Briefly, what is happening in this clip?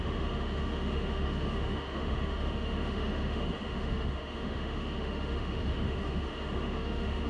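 Forage harvester chopping corn silage: a heavy diesel engine and its machinery running at a constant working speed, giving a steady drone with a continuous whine over a low rumble.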